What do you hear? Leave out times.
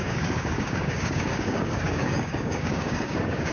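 Covered freight wagons of a long Indian Railways goods train rolling past at high speed on the adjacent track: a steady, loud rolling noise of wheels on rail with a continuous fine clatter.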